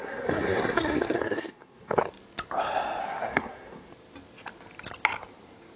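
A person slurping spicy noodle-soup broth straight from a large bowl: two long, loud slurps of about a second each, with a short click between them, then quieter mouth and chewing sounds.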